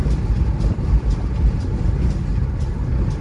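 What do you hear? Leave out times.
Steady road noise inside a car cruising on a highway: a low, even rumble of tyres, engine and wind.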